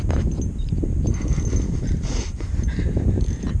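Wind buffeting the microphone in a steady low rumble, with scattered faint clicks and knocks.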